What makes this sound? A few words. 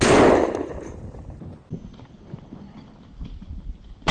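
shotgun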